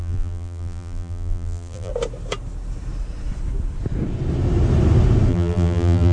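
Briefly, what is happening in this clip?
Cabin sound inside a Honda City e:HEV hybrid.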